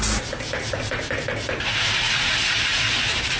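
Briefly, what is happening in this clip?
Rubbing and sanding strokes on the cast-iron body of a hand meat grinder being restored.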